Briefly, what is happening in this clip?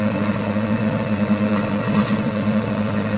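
Manual metal lathe running steadily with a stainless steel bar spinning in the chuck, a constant motor and gear hum, while 60-grit sandpaper is held against the turning work.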